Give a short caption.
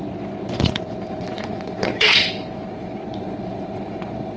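Scattered clinks, clicks and handling noises over a plate of stewed sheep's trotters with chickpeas.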